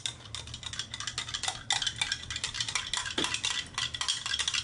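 Metal spoon stirring electrolyte powder into a tall glass of water, clinking rapidly and repeatedly against the glass.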